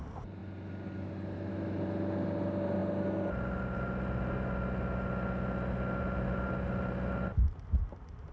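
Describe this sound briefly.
Military vehicle's engine running, heard from inside the cab.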